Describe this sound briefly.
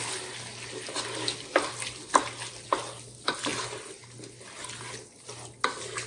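Wooden spoon stirring chopped vegetables in sauce inside a nonstick pot, with irregular scrapes and light knocks against the pot, over a faint sizzle.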